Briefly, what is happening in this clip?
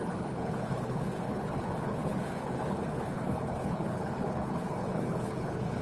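Westland Sea King rescue helicopter running on the ground with its rotors turning: a loud, steady turbine whine over rotor noise that does not change.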